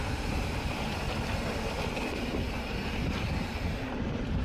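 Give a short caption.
Mountain bike descending a dirt singletrack at speed: wind buffeting the microphone and tyres rumbling over the dirt.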